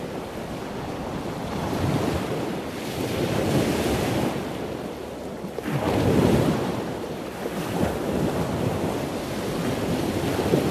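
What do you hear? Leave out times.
Wind buffeting the microphone over a choppy sea, with waves sloshing and splashing by the boat.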